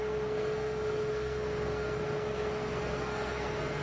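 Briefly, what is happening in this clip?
Cummins ISC diesel engine of a 2005 Kenworth T300 bucket truck running steadily, with the steady whine of the hydraulic pump as the Hi-Ranger TCX55 boom is raised.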